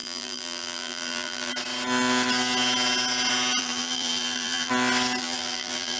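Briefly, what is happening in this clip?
A bowl gouge cuts the inside of a cedar-and-epoxy-resin bowl spinning on a wood lathe: a steady scraping cut over the lathe's running hum. The tone changes abruptly a few times as the cut changes.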